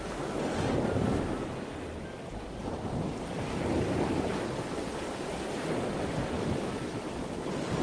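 Ocean surf breaking on a beach: a steady rush of waves that swells and eases about three times.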